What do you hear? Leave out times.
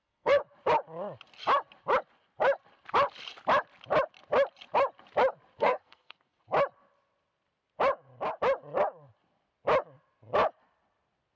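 Young moose-hunting dog bay-barking at a moose cow and calf, picked up very close by a camera strapped to the dog. Two drawn-out yelping calls falling in pitch come first.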